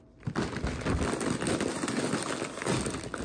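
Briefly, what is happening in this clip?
Packaging crinkling and rustling as it is handled.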